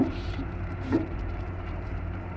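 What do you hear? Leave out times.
A slotted steel spoon clinks against a steel pot now and then, about eight sharp knocks in all, as fried balushahi are lowered into sugar syrup. A steady low hum runs underneath.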